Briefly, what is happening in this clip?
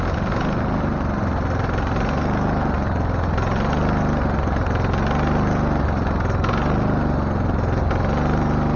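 Briggs & Stratton engine of a Husqvarna riding mower running continuously with a somewhat uneven note. The engine, which has a backfiring fault, is running reluctantly just after a hard start.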